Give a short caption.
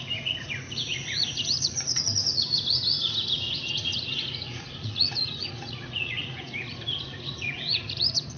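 Birds singing: long phrases of chirps and whistles that sweep up and down in pitch.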